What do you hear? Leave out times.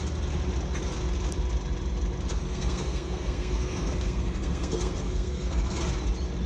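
Car driving slowly along a street of interlocking concrete pavers, heard from inside the cabin: a steady low rumble of engine and tyres.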